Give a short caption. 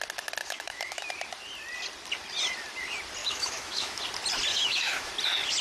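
Small birds chirping and twittering over a steady hiss of rain.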